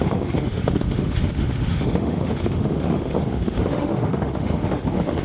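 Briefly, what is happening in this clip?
Wind rushing over the microphone of a camera riding on a moving bicycle, over steady rumble from the tyres on rough tarmac.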